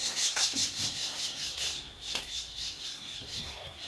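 Plastic rubbing and rasping in quick strokes, about five a second, as a fermentation airlock is twisted and pushed into the hole in a plastic fermenter bucket's lid. The rubbing eases off after about two seconds.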